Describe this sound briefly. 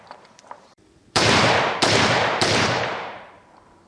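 A few light metallic clicks of the PSL rifle being handled.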